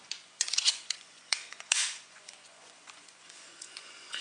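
Plastic back cover of a Samsung Corby mobile phone being pressed and snapped onto the handset: a quick run of sharp plastic clicks, the sharpest about one and a half seconds in, with light handling noise around them.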